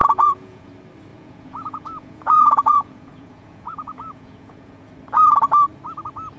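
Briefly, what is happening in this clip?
Zebra dove (perkutut) singing.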